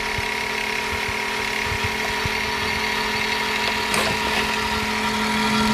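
Steady drone of an airliner cabin: engine and air-system noise with several steady hum tones, growing slightly louder, and one faint tap about three and a half seconds in.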